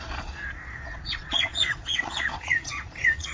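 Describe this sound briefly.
Birds calling and chirping outdoors.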